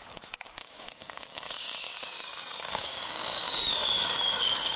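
Homemade firework packed with firework powder, burning as a fountain of sparks. It starts with scattered crackles and pops, then builds to a loud, steady hiss, over which a whistle slides slowly down in pitch for about four seconds.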